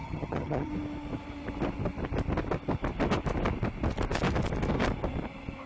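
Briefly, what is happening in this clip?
Electric locomotive-hauled double-deck regional train passing.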